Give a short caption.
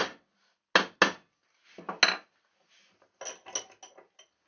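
A hammer striking a round steel rod clamped in a bench vise to bend it over.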